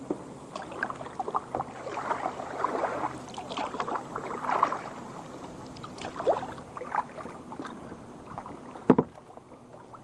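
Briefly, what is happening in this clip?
Kayak paddling: irregular splashes, drips and gurgles of paddle blades in the water around the hull.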